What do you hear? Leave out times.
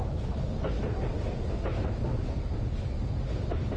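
Steam train behind BR Standard Class 4 tank engine 80097 running on the line, a steady rumble of wheels on rail with some clickety-clack.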